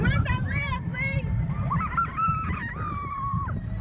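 Roller-coaster riders screaming: a run of short high shrieks, then one long held scream a couple of seconds in that drops off near the end. Under it, a steady low rumble of wind on the microphone and the moving coaster car.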